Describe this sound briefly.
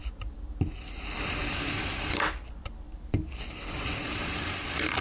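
A knife slicing one thin slice after another off a crumbly green block.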